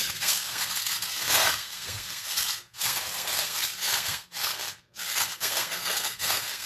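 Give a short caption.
Aluminium kitchen foil crinkling and rustling as a sheet is pulled off the roll and pressed down around the rim of a baking pan, with short pauses between handfuls.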